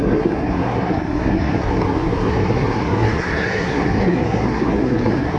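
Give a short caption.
Racing go-kart engine running at speed, its pitch and level rising and falling with throttle, with brief tyre squeals several times through corners.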